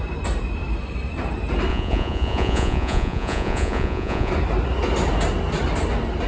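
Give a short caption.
New York City subway train pulling out of the station and running past.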